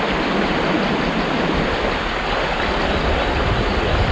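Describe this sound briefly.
River current rushing steadily over a shallow riffle. Low rumbles of buffeting on the microphone run under it.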